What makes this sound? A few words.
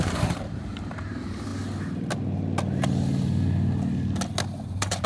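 skateboard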